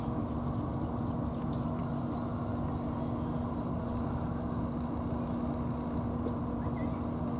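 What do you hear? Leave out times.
A steady machine hum: one constant low droning tone over an even rumble, unchanging in level.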